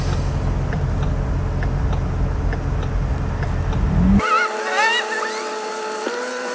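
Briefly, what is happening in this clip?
Shelby GT350's 5.2-litre flat-plane-crank V8 running at a steady low speed while driving, heard as a low drone inside the cabin.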